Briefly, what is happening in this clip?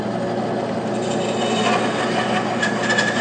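Bandsaw running with a steady motor hum, its blade cutting through a rounded wooden carving.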